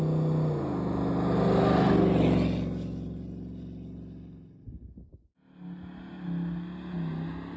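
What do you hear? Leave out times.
Toyota Land Cruiser 79 Series with a ZF 8-speed automatic, its engine working hard and revving through soft dune sand, the note rising and falling with throttle and shifts.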